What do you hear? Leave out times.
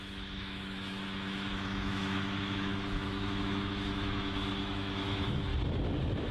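John Deere tractors' diesel engines running steadily at working revs while pulling trailed mowers through grass.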